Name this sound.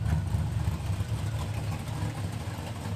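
car engine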